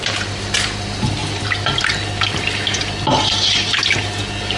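Onion soup liquid heating in a stainless steel pot, giving scattered small drip-like pops, with one sharper click about three seconds in over a faint steady low hum.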